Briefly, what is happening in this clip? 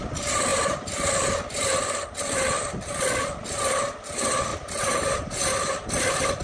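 A hand-held turning tool cutting a spinning wooden disc on a lathe.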